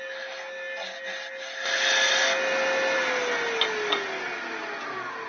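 Wood lathe spinning a thin pen blank at about 3,000 rpm with a steady whine while a spindle roughing gouge takes light cuts on it; the loudest cut comes about one and a half seconds in. About two and a half seconds in, the lathe is switched off and its whine falls steadily in pitch as it spins down, with a couple of light clicks.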